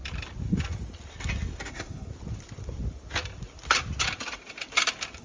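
Tree Lounge climbing tree stand being worked up a tree trunk: irregular clicks, knocks and scrapes of the metal frame against the bark, busiest between about three and a half and five seconds in.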